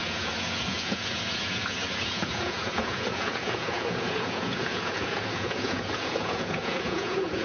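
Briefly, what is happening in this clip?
Grupo SPR RS 140-160 twin-shaft shear shredder running under load: a steady mechanical rumble with many small clanks as whole tyres sit on its counter-rotating cutter discs and are worked into them.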